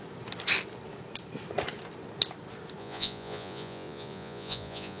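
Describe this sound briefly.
Small handling noises in a room: about half a dozen short, sharp clicks and a brief rustle over a steady background hiss.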